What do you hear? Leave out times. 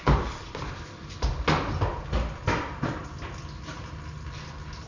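Shop work noises around a truck.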